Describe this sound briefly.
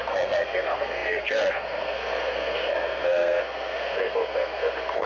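A man talking in an old, noisy taped phone call, his voice thin and muffled.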